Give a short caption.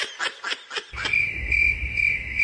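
High-pitched giggling in quick bursts.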